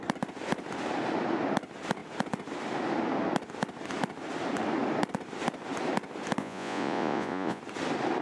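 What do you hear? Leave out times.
Fireworks display going off without pause: a dense, irregular string of sharp bangs from firework batteries and aerial shells, over a continuous crackling rush.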